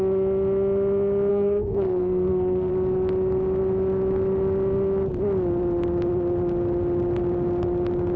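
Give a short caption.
Motorcycle engine pulling hard at high revs while riding at speed, its pitch mostly steady with brief breaks at gear changes.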